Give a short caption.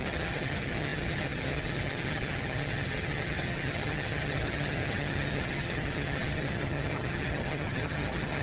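DF11G diesel locomotive idling with a steady low hum, while passenger cars roll slowly past on the neighbouring track.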